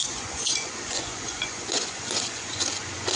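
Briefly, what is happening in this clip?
Close-up eating sounds of a whole chicken being picked apart and eaten by hand.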